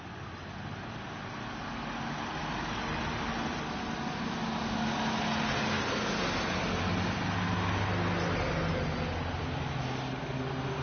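Fire-service convoy of vans and heavy trucks driving past close by: diesel engines running and tyres on the road, growing louder as the big trucks pass, with a steady engine hum strongest in the second half.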